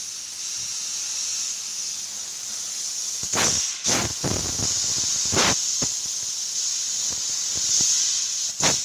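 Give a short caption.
Laser cutting machine cutting steel plate.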